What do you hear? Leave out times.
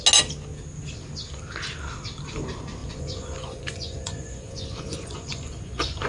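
Eating sounds: chewing, with a metal fork and spoon clicking and scraping against a ceramic bowl.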